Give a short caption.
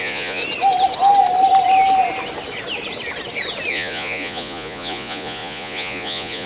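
Birds chirping and calling all through, many short rising and falling notes, over a steady high hiss.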